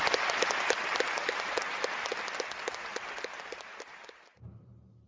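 Arena crowd applauding, with regular rhythmic clapping several times a second running through the applause; the sound fades out over the last couple of seconds.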